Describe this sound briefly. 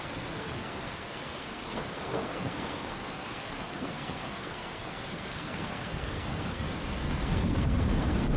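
Steady rain falling.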